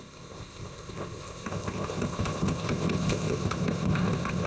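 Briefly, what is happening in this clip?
Toy washing machine speeding up into its spin: the small motor runs while the drum clicks in an even rhythm.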